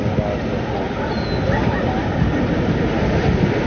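Indistinct voices talking over a steady rush of wind and sea water heard from a ship's deck.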